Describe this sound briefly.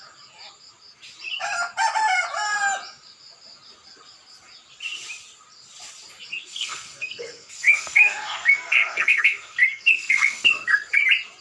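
Yellow-vented bulbul (crucukan) singing: scattered chirps.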